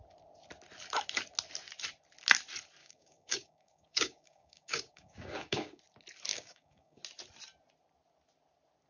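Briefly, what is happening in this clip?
Glossy slime being stretched, pressed and kneaded by hand, giving irregular sticky pops and clicks in quick clusters.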